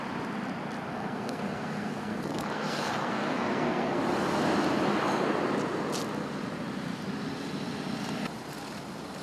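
Outdoor roadside ambience: a steady noise of traffic that swells as a vehicle passes in the middle, then drops abruptly to a quieter background near the end.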